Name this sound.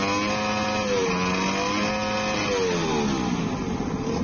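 motorcycle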